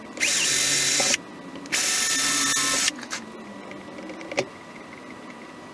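Cordless drill-driver run twice, about a second each time, driving screws to fasten a bar to the wooden CNC bed, followed by a few light clicks of handling.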